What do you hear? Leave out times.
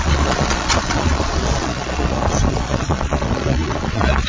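Wind buffeting the microphone over a low rumble of a boat under way on open water.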